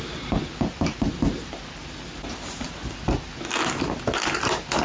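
Cardboard box handled in the hands: faint taps, knocks and fingers rubbing on the cardboard, with a run of sharper crinkling scrapes in the second half.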